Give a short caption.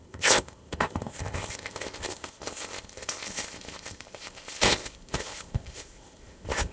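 Plastic shrink wrap being torn and crumpled off a trading-card hobby box: irregular crinkling with several sharp crackles.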